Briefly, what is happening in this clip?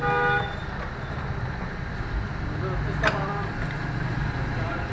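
Electric juice extractor running with a steady low hum as whole apple-mangoes are fed in and crushed.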